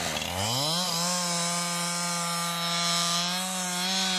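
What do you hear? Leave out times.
Two-stroke chainsaw cutting through standing tree trunks.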